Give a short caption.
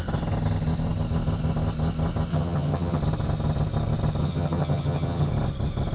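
Mazda RX3 808's engine idling steadily while it is tuned with a screwdriver in the engine bay.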